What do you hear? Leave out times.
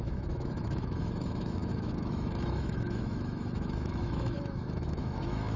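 Aprilia RS 125 two-stroke single-cylinder motorcycle running under way, largely buried in a heavy rumble of wind on the onboard camera's microphone.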